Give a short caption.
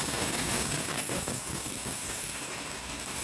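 Homemade bandsaw mill running, its blade ripping a long baulk of hard jowar wood: a loud, steady mechanical rasp with the machine's drive running underneath.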